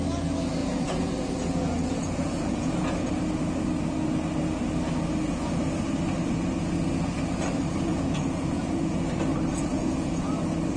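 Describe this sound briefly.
JCB excavator's diesel engine running steadily under load as its arm pushes a large boulder, with a few faint clicks.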